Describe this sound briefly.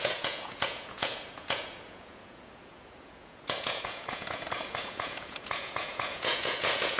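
Paintball markers firing in rapid volleys of shots.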